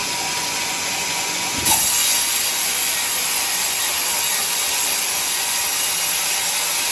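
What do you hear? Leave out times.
Homemade band sawmill running with a new blade sawing through a teak log: a steady mechanical whirr with a faint whine.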